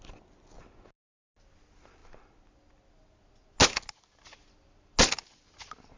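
Two shotgun shots about a second and a half apart, each ringing out briefly.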